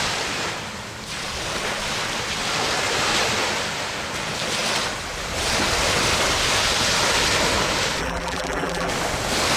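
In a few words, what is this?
water and wind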